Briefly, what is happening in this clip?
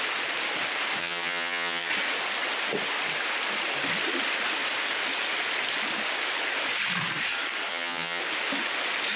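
River water running steadily over a shallow gravel bed, with scattered small gurgles and splashes.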